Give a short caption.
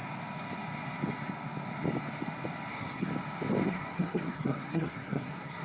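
John Deere W650 combine harvester running steadily while harvesting barley.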